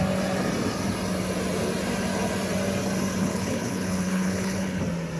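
Lada Niva engine pulling steadily under load as the car crawls through deep mud ruts. Its pitch drops a little near the end as it eases off.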